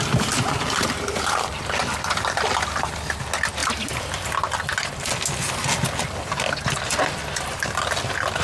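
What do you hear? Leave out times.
A litter of puppies eating dry kibble off wooden decking: many irregular small crunches and clicks of chewing, with kibble and paws tapping on the boards.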